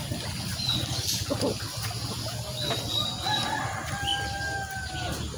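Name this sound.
rooster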